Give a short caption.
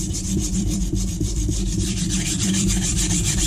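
Steel kitchen knife blade being ground on a coarse silicon carbide benchstone (Norton Crystolon) in a steady run of rapid back-and-forth rasping strokes. The edge bevel is being laid back to a lower, wider angle.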